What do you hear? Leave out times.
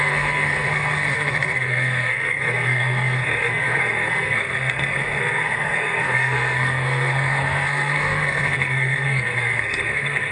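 Dirt-track Sportsman modified's V8 engine heard from inside the cockpit at racing speed, loud and steady.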